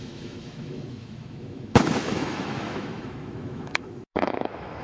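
Shots from the Myth And Mayhem firework cake bursting in the air: one sharp bang about two seconds in that echoes away, then a smaller crack and a short burst near the end.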